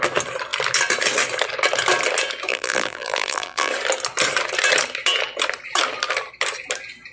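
Mussel shells clattering and clicking against each other, a metal spoon and the pot as they are stirred. The clatter dies down about six and a half seconds in.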